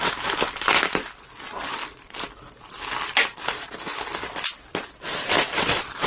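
Clear plastic clothing bag crinkling as it is handled, in irregular crackles, the sharpest about a second in and again about three and a half seconds in.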